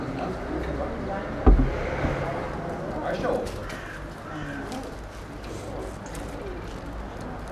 Walter-Friedrich-Straße, Berlin Buch - outside cafe ambience
in front of a bakery cafe
(Sony PCM D50)
Berlin, Germany